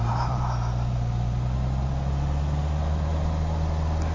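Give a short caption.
Honda CB650R's inline-four engine running at low, steady revs while the bike creeps through slow traffic.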